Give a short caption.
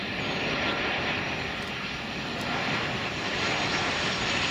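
CFM56-7B turbofan jet engines of a Boeing 737-800 on landing approach flying past.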